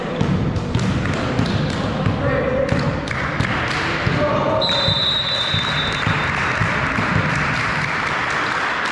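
Sports hall noise during a youth volleyball match: players calling out, scattered thuds of a ball and feet on the court floor, and a referee's whistle held steady for about a second just past midway.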